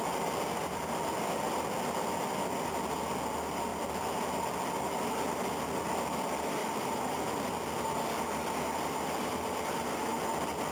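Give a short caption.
Motorboat engine running steadily as the boat cruises slowly under a low bridge, with the hull pushing through the water; a constant, unbroken noise.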